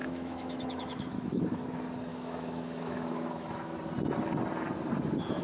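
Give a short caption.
Outdoor ambience.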